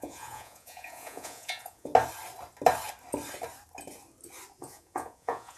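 Spatula scraping cooked tomato mixture out of a non-stick pan into a steel mixer-grinder jar, with the pan knocking against the jar's rim. It is a series of short scrapes and clinks.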